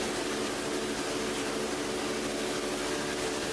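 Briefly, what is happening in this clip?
PP/PET strapping extrusion line running: a steady machine hum with several held tones from its motor-driven rollers and winders, unchanging throughout.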